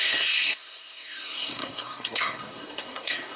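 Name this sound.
angle grinder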